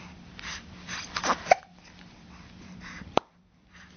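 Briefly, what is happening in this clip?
Young baby making small mouth and throat noises: soft breathy sounds broken by several short, sharp clicks.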